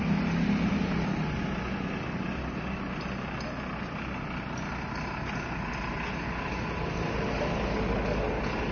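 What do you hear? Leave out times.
Large diesel buses on the road.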